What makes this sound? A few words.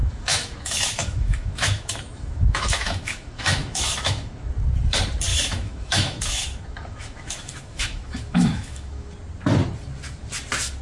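hand tools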